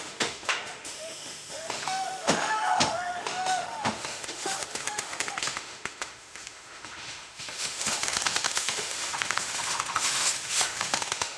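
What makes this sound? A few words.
paintball marker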